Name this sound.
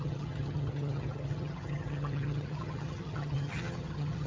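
stream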